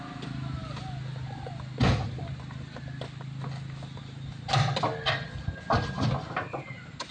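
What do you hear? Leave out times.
Heavy oil palm fruit bunches knocking and thudding as they are tossed up onto a truck bed, several separate impacts.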